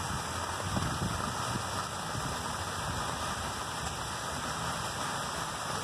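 Water pouring in a continuous sheet over the rim of a large bowl-shaped fountain and splashing onto the stone paving below: a steady rush of falling water.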